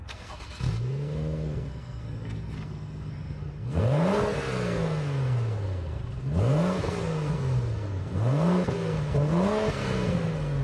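2015 BMW M235i's 3.0-litre TwinPower Turbo inline-six, heard at the exhaust, starting about half a second in with a brief flare and settling to idle. It is then revved four times, each rev rising quickly and falling back more slowly, the last two close together.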